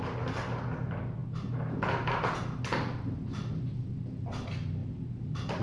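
Kittens playing on a plastic cat toy, with several short bursts of rattling and knocking, over a steady low hum.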